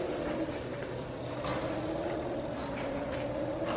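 OSET electric kids' dirt bike running at low speed, its motor giving a steady whine that drifts slightly up and down in pitch, with a couple of light clicks.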